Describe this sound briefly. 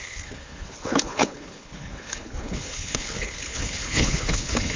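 Mountain bike moving along a dirt trail: rolling rumble and rattles.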